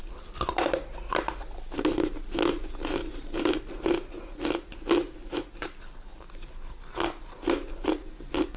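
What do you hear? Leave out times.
Dry lumps of loess clay being bitten and chewed close to the microphone.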